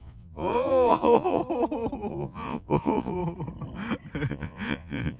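A person laughing in a high voice. It starts about half a second in with a rising vocal glide and goes on in short, choppy bursts.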